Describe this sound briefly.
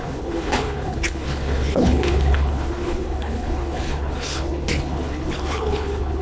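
Eating rice and dal by hand: soft wet squishing of rice mixed with the fingers and scattered mouth and chewing sounds.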